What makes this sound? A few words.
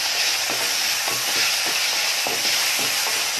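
frying onions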